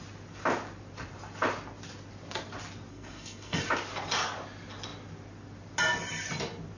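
Small black console panels being handled and set down on a wooden tabletop: a scattering of light clicks and taps, with a denser burst of clicking and handling noise near the end.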